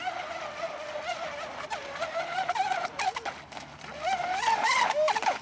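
Brushless electric motor of an RC catamaran speedboat running at speed: a high whine that wavers in pitch, then rises and grows louder about four and a half seconds in.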